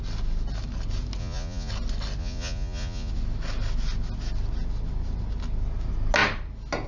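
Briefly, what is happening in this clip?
Kitchen knife cutting through the baked crust of a butter French bread roll, a run of faint scrapes and crackles.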